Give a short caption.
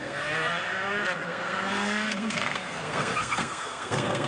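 Škoda Fabia WRC rally car's turbocharged four-cylinder engine revving hard as it drives past.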